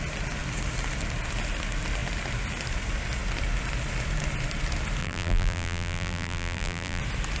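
Soft, steady crackling and pattering in wet undergrowth over a low rumble on the microphone, with one dull thump about five and a half seconds in.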